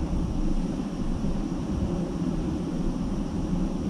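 Steady low room rumble with a faint even hiss, the background noise of a spray booth. No distinct sound comes from the hand work on the tape.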